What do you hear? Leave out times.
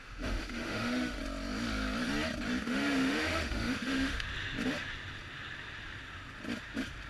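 2015 Husqvarna TE300 single-cylinder two-stroke enduro engine revving up and down as the bike rides a rough forest trail, with clatter from the bike.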